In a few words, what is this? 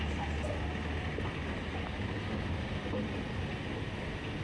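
escalator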